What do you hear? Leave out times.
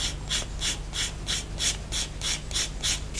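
Sanding stick rubbed back and forth over a plastic model part, blending an added shield into the bridge front.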